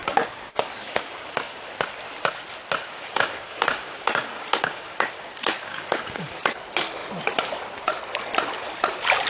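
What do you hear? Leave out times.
Wooden stakes being pounded into a gravel riverbed with wooden clubs.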